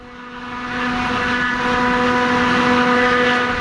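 Steady engine drone: a pitched hum with a rushing noise over it, fading in over the first second or so and then holding level.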